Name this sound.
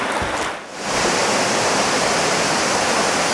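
waterfall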